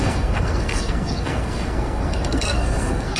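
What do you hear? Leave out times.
Metal ladle clinking against a cooking pot: a handful of sharp, spaced-out clinks, some with a short metallic ring, over a steady low background rumble.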